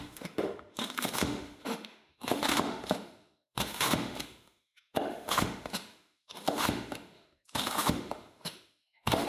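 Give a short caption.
Cleaver chopping green onions on an end-grain wooden cutting board.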